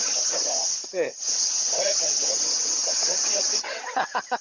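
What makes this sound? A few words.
cicada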